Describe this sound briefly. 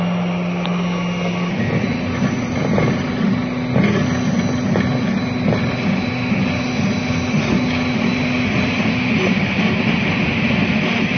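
3D printer printing.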